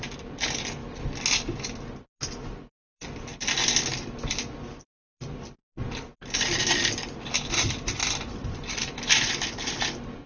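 Small lead fishing-weight shot rattling and clinking as it is tipped from a round container into the compartments of a 3D-printed plastic base and pushed into place by hand. It comes in several short spells of clattering with brief pauses between.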